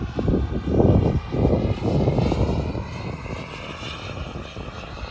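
Turbine whine of a radio-controlled Tomahawk F-86 Sabre model jet in flight, over a rushing rumble that swells about a second in. The whine rises a little in pitch toward the end.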